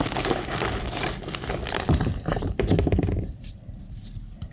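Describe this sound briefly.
Chunks of reformed gym chalk crushed and crumbled between bare palms: irregular dry crunching and crackling with grains sifting down, in clusters separated by a few short, quieter pauses.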